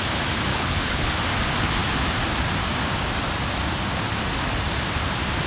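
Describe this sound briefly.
Water pouring over a weir: a steady, even rush of falling water that does not change.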